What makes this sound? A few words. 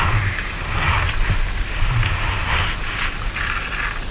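gravel crunching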